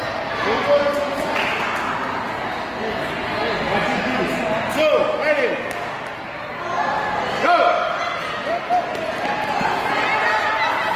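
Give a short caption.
Crowd of children and adults talking and calling out at once, echoing in a large gymnasium, with occasional sharp thuds.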